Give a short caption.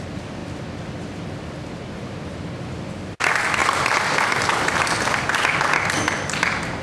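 Steady low room hum.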